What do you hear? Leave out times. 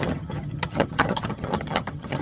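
Rain pattering on a car's roof and windshield, heard from inside the car: a dense, irregular run of drop impacts.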